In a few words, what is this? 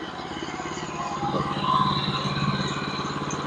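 sawmill engine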